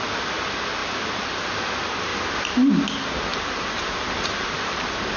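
Steady background hiss. About two and a half seconds in there is a short voice sound, a hum whose pitch falls, with a few faint clicks around it.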